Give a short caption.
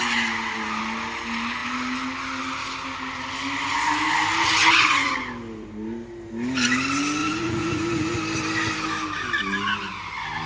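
A car drifting or doing donuts, its engine revving up and down over and over while the tyres squeal.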